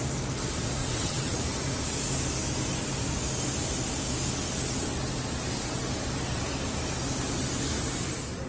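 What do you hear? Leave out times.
Gravity-feed paint spray gun hissing steadily as it sprays clear coat.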